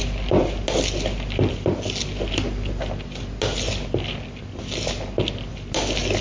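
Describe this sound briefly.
A spoon stirring cooked rice with spice powder and ghee in a plastic mixing bowl.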